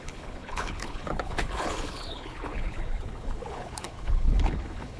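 Wind buffeting the microphone and water lapping at the boat, with the low rumble swelling about four seconds in. Scattered light clicks run through it as a spinning reel is wound in.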